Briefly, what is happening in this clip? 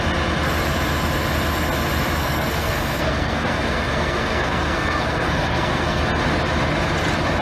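Krone forage harvester's diesel engine running steadily while its hydraulics fold the XCollect 750-3 maize header into transport position.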